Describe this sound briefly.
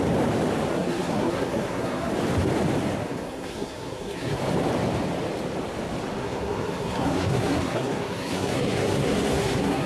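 Ocean surf breaking and washing, rising and falling in slow surges, with wind buffeting the microphone.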